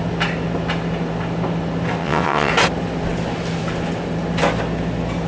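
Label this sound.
knife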